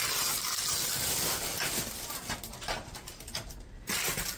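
Clear plastic packaging crinkling and rustling as it is handled, for about the first two seconds, then a few light taps and rustles, quieter toward the end.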